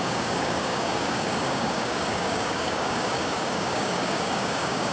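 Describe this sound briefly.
River rapids: whitewater rushing over and between boulders in a steady, unbroken roar.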